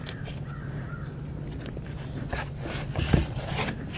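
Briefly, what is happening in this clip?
A few sharp clicks and knocks from small metal parts being handled, as a T30 Torx bolt is picked up and set into the AC compressor's clutch plate.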